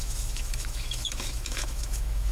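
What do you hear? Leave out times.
A few small plastic clicks and taps as a laptop cooling fan is handled and lifted out of its chassis, over a steady low electrical hum.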